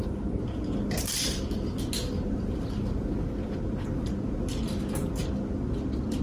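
Clothes and hangers being handled while sorting a closet: soft rustling and a few light clicks over a steady low room hum, with one brief, louder rustle a little under one and a half seconds in.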